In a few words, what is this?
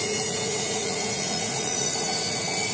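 washing machine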